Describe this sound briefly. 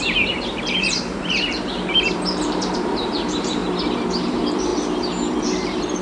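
Several birds chirping and calling, with many short quick notes, over steady outdoor background noise and a low steady hum.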